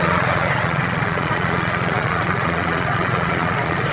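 Toyota 2E four-cylinder engine idling steadily, heard close up in the open engine bay, with an even pulse and a steady rushing noise over it.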